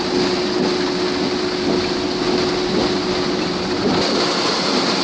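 Floodwater rushing across the ground after a downpour: a steady, loud rushing noise with a constant hum under it and soft knocks about once a second.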